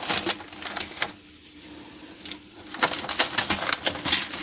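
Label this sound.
handling noise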